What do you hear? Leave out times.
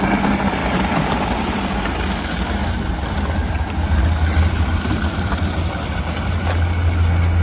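Water gushing from a hand-lever street water pump into plastic jerrycans.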